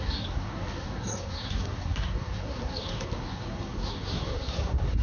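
Garden birds chirping again and again in short, high notes, with faint lower cooing notes. A low rumble on the microphone grows louder near the end.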